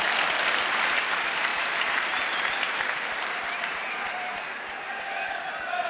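Football stadium crowd applauding and cheering a goalkeeper's save. The noise is loudest at first and slowly dies down.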